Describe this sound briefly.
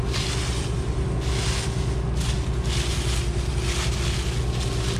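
John Deere S660 combine's diesel engine running steadily while the combine stands, with irregular gusts of wind noise on the microphone and rustling of dry corn stalks and stubble.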